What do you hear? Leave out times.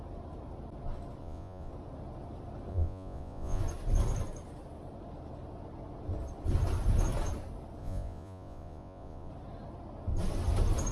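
Ride inside a moving city transit bus: steady low engine and road rumble, broken by several short loud rattles or jolts.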